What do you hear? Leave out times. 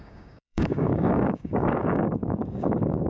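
Wind buffeting the microphone.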